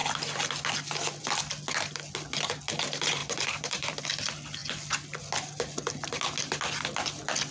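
Metal spoon stirring thick lotion in a plastic bowl: a fast, irregular run of wet clicks and scrapes, several a second.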